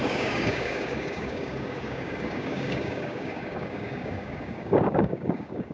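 City street traffic noise: a car passes close by near the start, its rush swelling and fading. About four and a half seconds in there is a short burst of loud thumps.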